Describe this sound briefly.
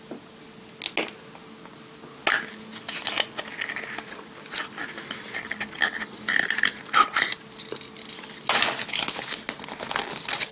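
Hands handling Play-Doh and plastic toy pieces.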